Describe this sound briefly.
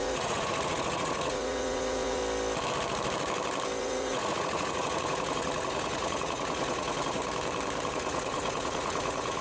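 Impact wrench hammering without a break, driving the forcing screw of a two-jaw puller to draw a stuck bearing race off a wheel hub.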